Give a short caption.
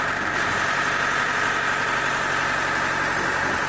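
Truck-mounted concrete boom pump's diesel engine running steadily while pumping concrete up the boom.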